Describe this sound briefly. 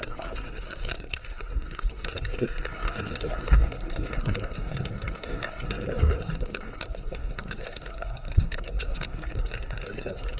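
Underwater sound picked up by a camera beneath the surface: a steady wash of moving water, sprinkled with constant small clicks and crackles. A few low thumps stand out.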